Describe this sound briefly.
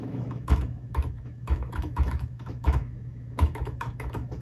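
Typing on a computer keyboard.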